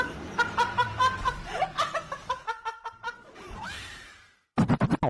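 A young woman laughing hard in quick high-pitched bursts that trail off about three seconds in. Near the end a loud falling sweep cuts in suddenly.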